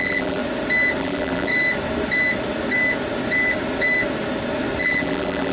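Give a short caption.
EG4 6500EX inverter's cooling fans running with a steady hum.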